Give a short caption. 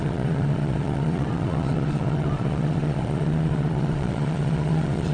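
Inside a ScotRail Class 156 diesel multiple unit under way: the steady drone of its underfloor Cummins diesel engine, mixed with the train's running noise.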